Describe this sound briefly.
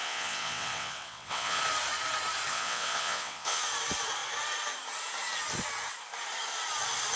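Chainsaw cutting into a hardwood root burl in a series of long cuts, its pitch wavering and dipping as the chain bites. The saw stops several times between cuts and starts again at full speed.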